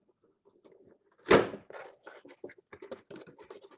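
A single loud knock about one and a half seconds in, then a quick run of small clicks and crackles as a cardboard figure box is handled and opened.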